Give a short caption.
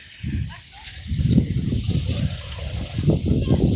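Water sloshing and splashing at the shoreline as a dog wades into shallow water.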